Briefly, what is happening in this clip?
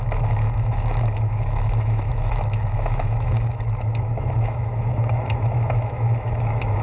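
Steady low rumble of a bicycle rolling along, heard through a handlebar-mounted camera, with many short clicks and knocks from the tyres and frame. In the first part the tyres are crossing a wooden boardwalk before moving onto a paved path.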